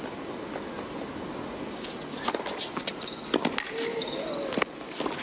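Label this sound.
tennis ball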